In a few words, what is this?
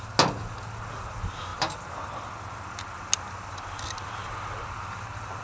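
knocks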